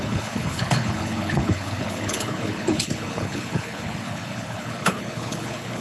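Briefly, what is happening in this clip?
Steady workshop machine hum.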